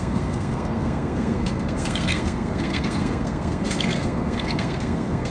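Coins clinking as they are fed one at a time into a drink vending machine's coin slot and drop into its mechanism: three short bursts of metallic clinks over a steady low rumble.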